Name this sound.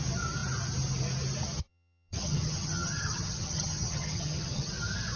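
animal call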